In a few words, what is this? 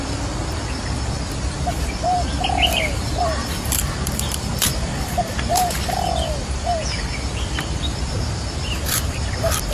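birds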